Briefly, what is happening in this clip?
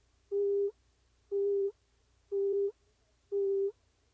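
Videotape leader tones.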